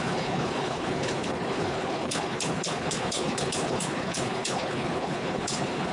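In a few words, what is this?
hand tool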